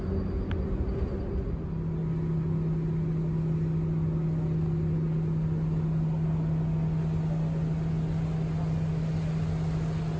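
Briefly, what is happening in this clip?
Vintage tram running on rails.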